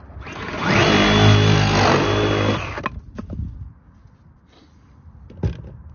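Power saw cutting through PVC pool pipe: the motor runs up, cuts steadily for about two seconds and stops, followed by a few light knocks.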